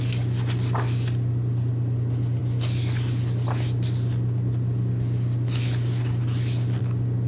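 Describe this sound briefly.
Pages of a paperback activity book being turned by hand.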